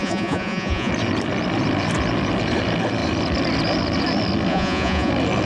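Small 6–7 horsepower engines of two ketinting longtail racing boats running flat out, a steady loud drone that grows slightly louder after about two seconds.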